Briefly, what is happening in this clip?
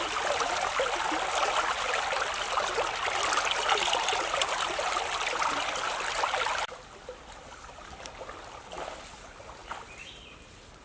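Shallow river water splashing and sloshing around wading legs and stirring hands, with water poured out of a pot.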